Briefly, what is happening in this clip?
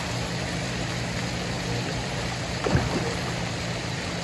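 Steady rush of splashing water from a pond fountain aerator, under a low steady hum.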